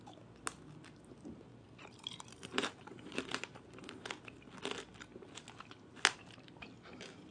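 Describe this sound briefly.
Close-miked biting and chewing of tanghulu, skewered fruit in a hard candied-sugar shell: the shell cracks and crunches in sharp clicks, bunched in several bursts, between softer, wetter chewing.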